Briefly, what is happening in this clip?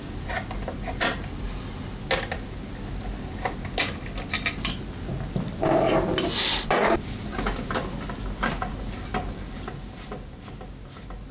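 A hand socket tool clicking and metal engine parts clinking and clattering as bolts and the fan shroud of a small two-stroke engine are worked loose. Sharp, irregular clicks throughout.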